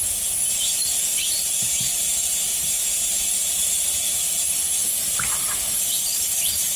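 Steady background hiss with a few faint, short bird chirps, and one light click of a hand tool about five seconds in.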